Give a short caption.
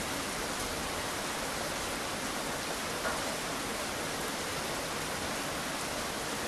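Rain falling steadily: a dense, even hiss with an occasional louder drop.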